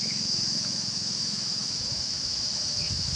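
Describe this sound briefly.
Insects chirring outdoors: one steady, high-pitched drone.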